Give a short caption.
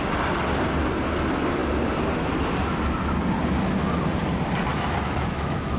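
Steady wind rumble buffeting the microphone of a camera riding in an open skyride gondola.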